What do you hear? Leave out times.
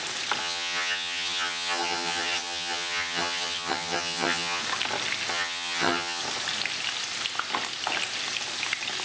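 Sawi (mustard greens) sizzling as they are stir-fried in a nonstick frying pan, with a wooden spatula scraping and clicking against the pan.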